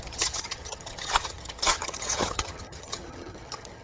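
Plastic wrapper of a 2021 Bowman's Best baseball card pack being torn open and crinkled by hand. It makes a faint run of irregular crackles and rips that thins out after about two and a half seconds.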